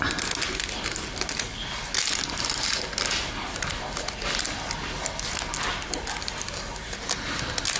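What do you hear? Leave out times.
Thin nail transfer foil crinkling and crackling in short, irregular rustles as fingers press it onto a nail and peel it away.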